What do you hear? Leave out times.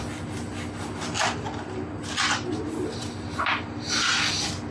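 Metal ring cutter pressed through slices of bread onto a plastic cutting board.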